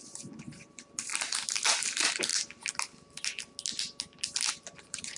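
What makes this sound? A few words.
card pack wrapper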